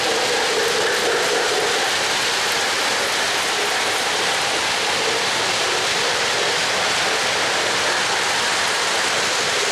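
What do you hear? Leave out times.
O-gauge model trains running on three-rail track: a steady, loud rushing hiss of rolling wheels and the steam-locomotive sound system of an MTH Santa Fe 4-8-4 Northern.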